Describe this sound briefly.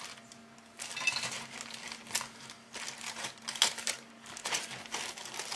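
Plastic bags of model-kit sprues crinkling and rustling as they are handled, in irregular bursts with sharp crackles.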